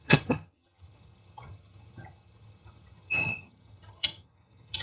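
A few light clicks and knocks of a circuit board and tools being handled on a workbench, with a louder clink about three seconds in that rings briefly.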